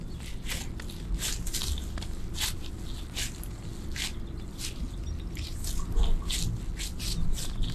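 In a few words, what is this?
rice ball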